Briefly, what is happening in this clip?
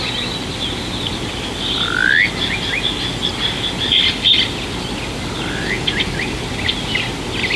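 Wild birds calling and chirping over a steady outdoor background hiss.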